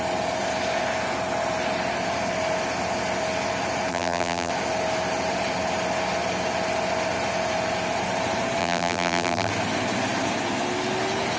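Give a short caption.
Morbark M6 wood chipper's engine running steadily.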